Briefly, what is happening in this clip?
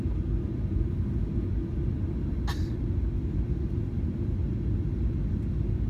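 Steady low rumble of cabin noise inside a Boeing 737-800 airliner on its approach, from the engines and the air rushing past the fuselage.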